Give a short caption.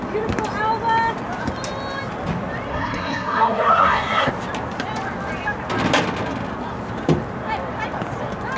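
Voices shouting and calling across a soccer field during play.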